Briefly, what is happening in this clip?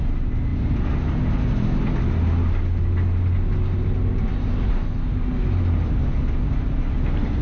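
Bus driving along, heard from the driver's position: a steady, loud low engine hum and road rumble.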